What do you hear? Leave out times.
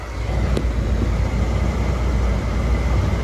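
Corvette's carbureted Chevrolet small-block V8 running at a steady idle.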